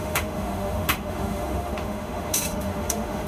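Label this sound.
hammer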